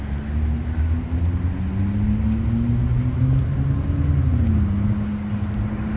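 Road vehicle engine passing by: a low hum over steady rumble, its pitch rising slowly and then dropping about four and a half seconds in. The sound cuts off abruptly near the end.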